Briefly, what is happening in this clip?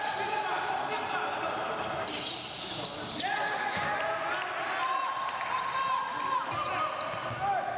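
Live basketball game sound in a large gym: a basketball bouncing on the hardwood court, with players' voices calling out over each other throughout.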